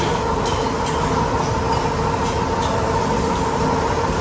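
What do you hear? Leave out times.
Steady mechanical hum in the room, holding two even tones over a low rumble, with a few faint clinks of forks and knives on the steak plates.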